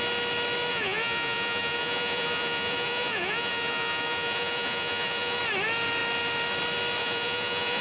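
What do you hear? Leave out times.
Portable onsite crankpin machining rig running as it cuts a crankshaft crankpin.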